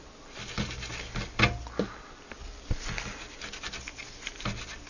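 A cloth wet with alcohol rubbed over a graphics card's circuit board to clean off corrosion. It makes a run of irregular, scratchy wiping strokes, with one sharper tap about halfway through.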